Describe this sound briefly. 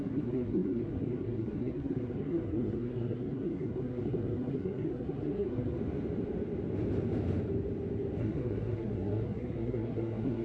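New York City subway L train car pulling out of a station, heard from inside the car.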